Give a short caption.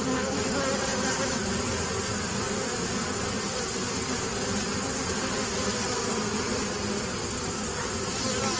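Honeybees buzzing steadily as they fly in and out around the entrance of a nuc hive, a continuous hum of many wings.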